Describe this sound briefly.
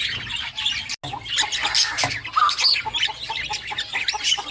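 Budgerigars chattering: a dense, unbroken stream of rapid, high chirps and warbles.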